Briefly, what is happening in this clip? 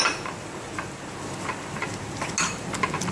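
A metal spoon and small ceramic bowls clinking and knocking in short, irregular strikes, with scraping between them, as sauce ingredients are mixed and spooned between bowls.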